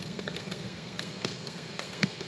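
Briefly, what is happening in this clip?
Wood campfire crackling, with sharp irregular pops and snaps scattered through a steady low hiss.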